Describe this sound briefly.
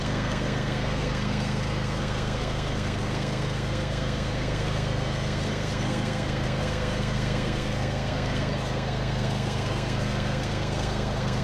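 Riding lawn mower's small gasoline engine running steadily while the mower is driven across the grass.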